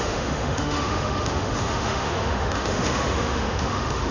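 Badminton hall ambience between rallies: a steady low hum of the large room, with a few faint, sharp clicks scattered through it.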